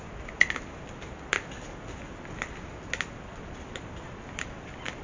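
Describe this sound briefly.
Collared peccary walking through dry leaf litter: faint, irregular clicks and snaps of leaves and twigs underfoot.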